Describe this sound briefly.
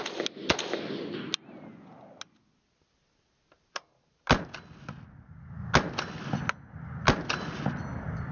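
8-inch 5.56 AR pistol fired unsuppressed through a closed-tine muzzle compensator.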